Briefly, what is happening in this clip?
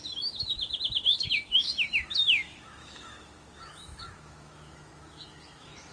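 Wild songbirds singing and chirping.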